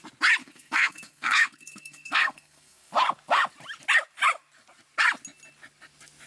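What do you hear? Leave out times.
Jagdterriers barking in quick runs of sharp, repeated barks at an armadillo they are working.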